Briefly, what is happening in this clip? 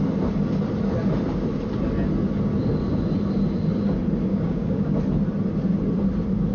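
Steady running noise heard inside a KiHa 40 diesel railcar: a constant low diesel drone under the rumble of wheels on the track.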